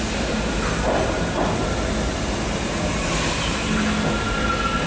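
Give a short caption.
R68 subway train running: a steady rumble of wheels on rail.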